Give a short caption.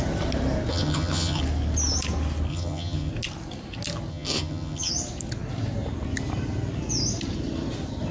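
Close-up chewing and biting of fruit, with scattered sharp clicks and smacks.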